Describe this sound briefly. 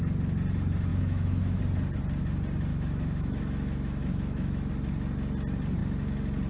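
Bus engine idling, heard from inside the passenger cabin as a steady low drone.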